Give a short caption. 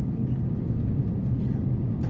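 Steady low roar inside the passenger cabin of an Airbus A350-900 in flight, the mixed noise of its Rolls-Royce Trent XWB engines and the airflow over the fuselage.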